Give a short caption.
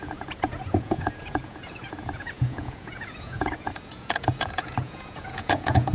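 Irregular clicks, knocks and rustles of a mechanic's hands working in the cockpit of a single-seater race car around the seated driver, with the engine off.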